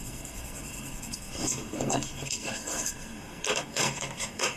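A string of light clicks and knocks of colored pencils being set down and picked up. It starts about one and a half seconds in and goes on irregularly for some three seconds.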